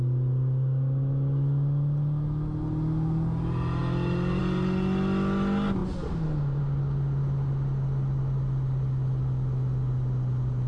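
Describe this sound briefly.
Mk2 Volkswagen Golf GTS engine under acceleration.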